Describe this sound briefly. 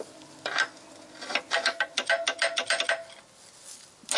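Clicks and taps from the rig being readied.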